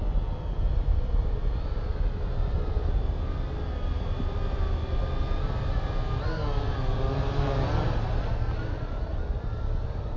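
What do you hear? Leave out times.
Syma X8HG quadcopter's brushed motors and propellers whining steadily in flight, heard from its onboard camera over a low rush of air.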